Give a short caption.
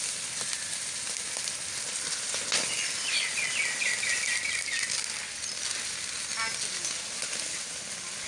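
Chicken pieces sizzling on a wire grill rack over an open wood fire, with the fire crackling underneath and a few sharp pops.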